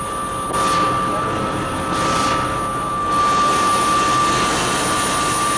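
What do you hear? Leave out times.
Turbine helicopters running on the ground with rotors turning: a steady high engine whine over the rotor noise. The loudness steps down and back up a few times.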